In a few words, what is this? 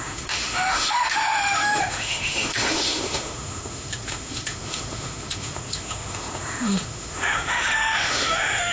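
rooster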